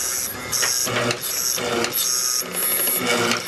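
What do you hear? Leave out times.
Hollow chisel mortiser running, its square chisel and auger plunging into a wooden board to cut mortises.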